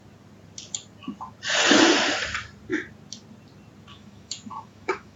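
A few scattered computer mouse clicks, with one breath into the microphone lasting about a second, starting about two seconds in; the breath is the loudest sound.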